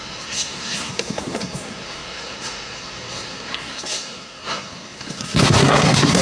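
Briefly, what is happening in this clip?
A 1920s Jacobsen hit-and-miss engine being rope-started.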